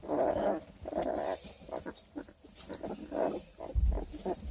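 Newborn Redtick x Black & Tan Coonhound puppies crying: a run of short, wavering, squealy cries. There is a low thump about three and a half seconds in.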